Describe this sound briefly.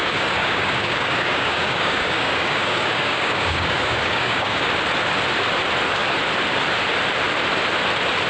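Heavy rain falling steadily on a water-covered concrete driveway and garden plants, an even, unbroken hiss of splashing drops.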